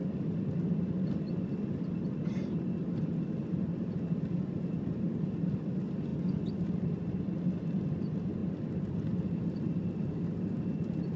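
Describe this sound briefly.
Inside the cabin of an Airbus A320, jet engines at takeoff thrust make a loud, steady roar with a faint high whine. The sound carries on unchanged through the takeoff run and into the climb.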